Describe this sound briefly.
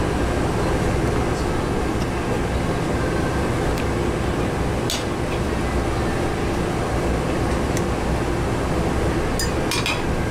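Busy kitchen noise: a steady low hum with scattered sharp clinks of dishes and utensils.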